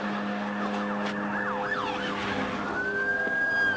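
Police car siren: a few quick up-and-down sweeps, then a slow wail that rises and falls, over a steady low engine hum.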